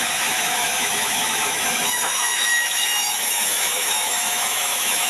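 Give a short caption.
Vertical band sawmill ripping a large log lengthwise: a steady, loud cutting noise from the blade running through the wood.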